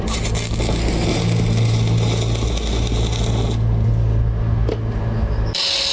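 Stick (arc) welding: the welder's steady low hum under the crackle of the arc for about six seconds. Then an angle grinder cuts into a steel pipe with a high-pitched whine.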